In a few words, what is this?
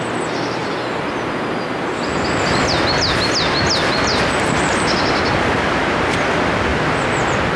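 bird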